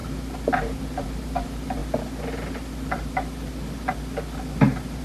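Small, irregular clicks and crackles of cooked lobster shell being broken and picked apart by hand on a wooden cutting board, with a louder crack about four and a half seconds in.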